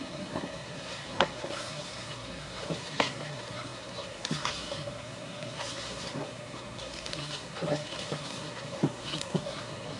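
Silicone spatula folding thick cake batter in a stainless steel bowl: irregular scrapes and soft clicks as the blade drags against the metal and through the wet mixture.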